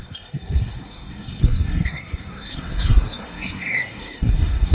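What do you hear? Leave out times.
Small birds chirping over and over in short, high calls.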